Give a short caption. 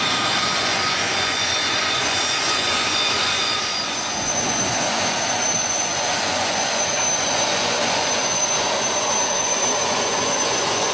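Fokker 100 jet airliner's rear-mounted turbofan engines whining steadily as it taxis.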